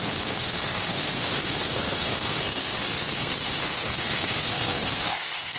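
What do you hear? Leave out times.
Sliced bitter gourd sizzling in oil in an iron kadai.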